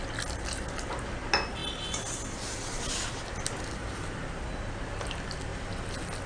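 Wheat flour being mixed by hand in a stainless-steel bowl as water is poured in from a steel tumbler, a soft squishing rustle. A metal clink with a short ring about one and a half seconds in, and another sharp clink near the end, as the steel tumbler and bowl touch.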